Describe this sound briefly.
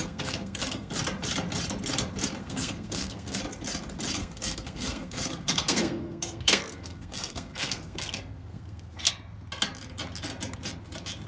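Hand ratchet wrench with a 19 mm socket clicking rapidly as it runs a lock nut down onto a bolt of a steel cart frame, with a couple of short pauses. A few separate clicks come first, as the socket is taken out and fitted.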